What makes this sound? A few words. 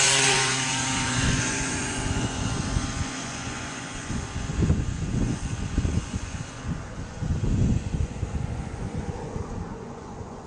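motorized bicycle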